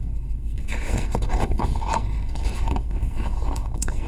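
Pages of a hardcover picture book being turned and handled: paper rustling with scattered clicks and taps, busiest about a second in.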